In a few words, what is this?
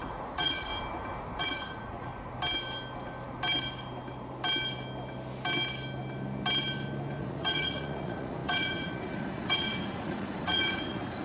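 crossing bell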